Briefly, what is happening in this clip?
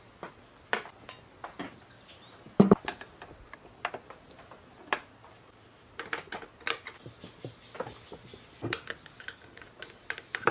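Hand tools clicking and knocking on the cast-iron gearbox of an old metal lathe as it is taken apart.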